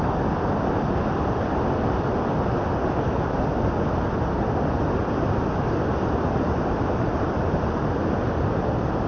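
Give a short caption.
Rapids and waterfall on the Bow River rushing steadily: an even, unbroken wash of water noise at a constant level.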